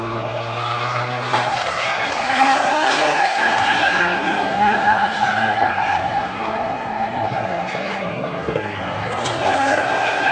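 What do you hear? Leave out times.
Drift cars' engines revving hard, rising and falling in pitch with the throttle, while their tyres squeal as the cars slide sideways through a corner.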